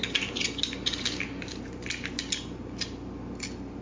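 Canon FTb 35mm film camera being handled as its back cover is unlatched and swung open: a run of small, irregular metallic clicks and rattles.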